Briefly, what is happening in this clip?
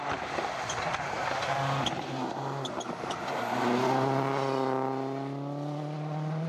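Rally cars driving flat out on a tarmac special stage in a series of short clips.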